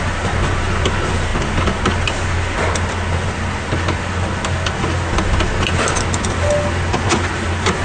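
Scattered small clicks and taps of a screwdriver working screws into a car's plastic centre-console trim, a few sharper clicks in the second half, over a steady low hum.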